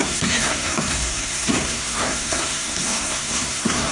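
Wooden spatula stirring a thick onion, garlic, ginger and turmeric masala in a nonstick frying pan, scraping and knocking against the pan every second or so over a steady sizzle. The spice base is being fried down for biryani until its raw smell is gone.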